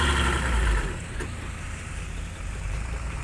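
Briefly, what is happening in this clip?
Nissan Condor dump truck's engine idling steadily.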